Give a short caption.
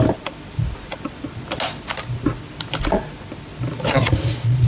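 Irregular small clicks and taps of small hard parts being handled and set down on a tabletop.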